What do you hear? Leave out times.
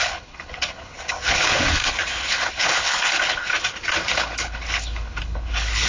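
Paper rustling and rubbing as hands curl and tuck the folded paper and envelope pages of a handmade book.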